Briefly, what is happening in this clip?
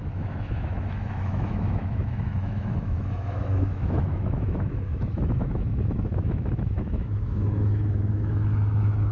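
Outboard motor of a rubber raiding craft running steadily at speed.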